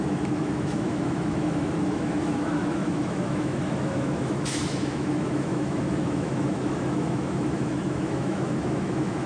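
Steady machine hum of a laser welding machine and its water chiller running, with a low drone throughout. One brief sharp hiss cuts through about four and a half seconds in.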